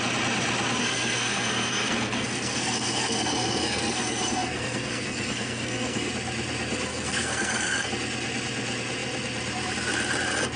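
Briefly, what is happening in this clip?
A stationary power saw running steadily and cutting 3/4-inch plywood into small square blocks.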